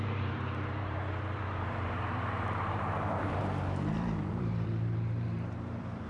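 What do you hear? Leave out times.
Several sports car engines at high revs on a race circuit, overlapping. Their pitch climbs as they accelerate and drops back sharply at each upshift.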